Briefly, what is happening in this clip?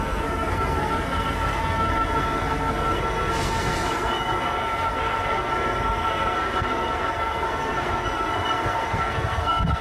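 British Rail Class 66 diesel freight locomotive with a two-stroke EMD V12 engine running with a steady whine over a low rumble as its train of car-carrier wagons passes.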